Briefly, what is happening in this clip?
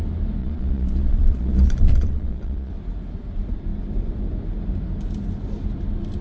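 Steady low rumble of road and tyre noise from a car driving at expressway speed, heard inside the cabin, with a few faint clicks scattered through it.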